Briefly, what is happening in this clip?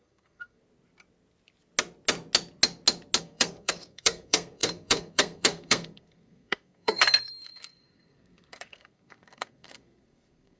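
Hammer striking a steel pin punch to drive the pin out of a roller chain link clamped in a bench vise. The taps are sharp and ringing: short groups of two or three.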